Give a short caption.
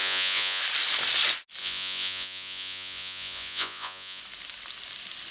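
Minced garlic and chilli sizzling in hot oil in a wok, stirred with a metal spatula that scrapes the pan now and then.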